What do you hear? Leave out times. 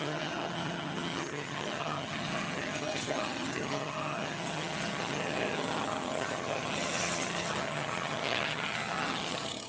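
Engines of a pack of enduro stock cars racing on an oval track, several running at once, their pitches rising and falling as the cars accelerate and pass.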